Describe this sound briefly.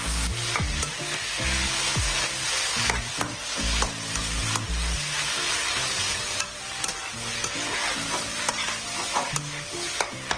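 Beef slices and minced garlic sizzling in a hot nonstick wok while being stirred and flipped with a metal spatula. The spatula scrapes and clicks against the pan.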